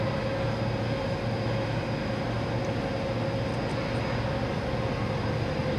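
35-ton crane hoist running steadily while lowering a railway car, a constant hum with a steady whine held over a low drone.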